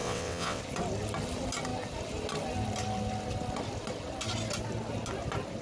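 Two metal spatulas clacking and scraping against a giant flat metal pan as rice noodles and eggs are stir-fried. Irregular sharp clacks ring out over a steady frying sizzle.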